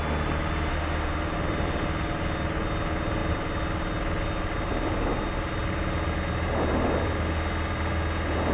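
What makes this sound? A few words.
aircraft engine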